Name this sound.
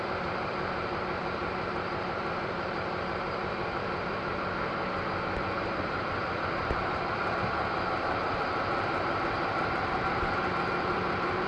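engine room machinery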